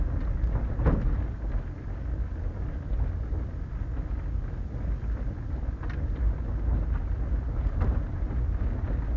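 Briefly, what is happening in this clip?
Quest velomobile rolling over a rough, unpaved gravel road surface: a steady low rumble from the tyres and the vibrating body shell, with wind on the microphone. A few sharp knocks from jolts over the rough ground.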